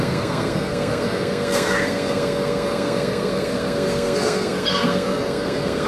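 Steady electrical hum, with a faint, brief, high whine from a Labrador puppy near the end.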